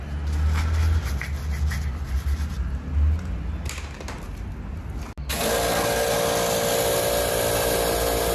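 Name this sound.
pressure washer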